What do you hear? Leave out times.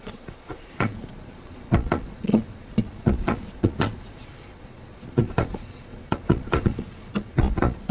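Hard plastic LEGO Technic parts clicking and knocking as pins are pressed into beams and pieces are set down on a tabletop.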